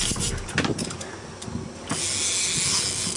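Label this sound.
fishing reel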